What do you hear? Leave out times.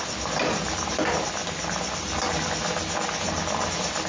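Diced sweet potato boiling in an aluminium pot on a gas stove.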